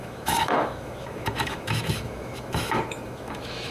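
Steel-shanked router bits being set into the holes of a plywood storage block, giving a few sharp metallic clinks. The loudest comes about half a second in and rings briefly; lighter clicks follow around two seconds and just before three seconds in.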